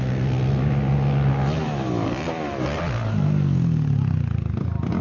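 Sport quad's engine revving as it rides across a dirt track. The pitch drops and then climbs again about two to three seconds in as the throttle is rolled off and back on.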